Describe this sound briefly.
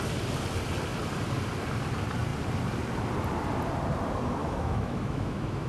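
Steady rushing noise of water gushing from a burst water pipe, mixed with street traffic.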